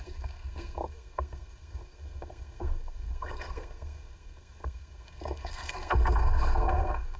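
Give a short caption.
Handling noise aboard a fishing kayak: scattered clicks and knocks from rod, reel and hull over a steady low rumble.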